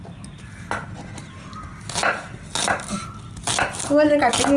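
Large kitchen knife chopping spring onion stalks on a wooden cutting board: a few separate, unhurried chops. A voice-like sound comes in near the end.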